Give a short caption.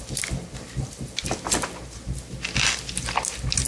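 A person chewing and biting food.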